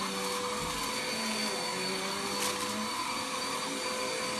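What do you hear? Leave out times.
Upright bagless vacuum cleaner running on carpet, its motor hum wavering in pitch as it is pushed back and forth.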